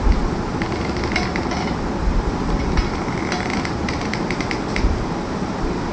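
Hot glue gun being worked by hand: scattered, faint, irregular clicks and creaks from its trigger and glue-stick feed mechanism.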